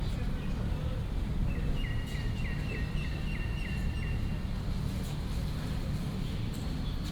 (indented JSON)
{
  "title": "普慶公園, Zhongli Dist., Taoyuan City - in the Park",
  "date": "2017-11-29 09:09:00",
  "description": "in the Park, Traffic sound, Birds and Dog, The plane passed by, Binaural recordings, Sony PCM D100+ Soundman OKM II",
  "latitude": "24.95",
  "longitude": "121.25",
  "altitude": "153",
  "timezone": "Asia/Taipei"
}